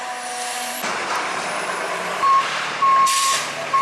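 A water truck's reversing alarm beeping about once a second, starting a little past halfway, with a short air-brake hiss between the second and third beeps.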